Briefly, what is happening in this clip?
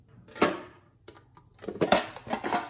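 Glossy slime stretched, folded and squeezed by hand, giving sticky crackles and pops.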